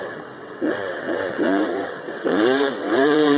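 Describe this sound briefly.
Yamaha YZ250 two-stroke dirt bike engine under way, recorded from on the bike. Its pitch rises and falls with each twist of the throttle and each gear change.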